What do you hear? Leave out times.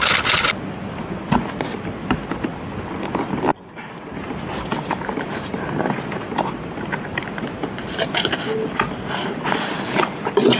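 Cardboard perfume box being handled and opened by hand.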